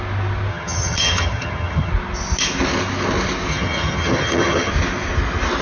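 Handheld butane blow torch's igniter clicking twice, about a second and a half apart, the second click louder, then a faint steady hiss of the lit flame.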